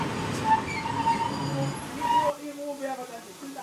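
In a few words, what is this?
steam locomotive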